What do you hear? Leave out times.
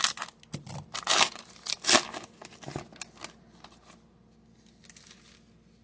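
Foil wrapper of a trading card pack being torn open by hand.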